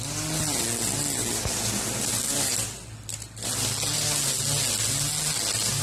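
Gas string trimmer (weed eater) cutting weeds, its engine revving up and falling back over and over. It drops away briefly a little past halfway, then picks up again.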